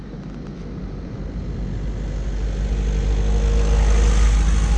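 A motor vehicle approaching and passing close by: a low engine and tyre rumble that grows steadily louder over about four seconds and falls away near the end.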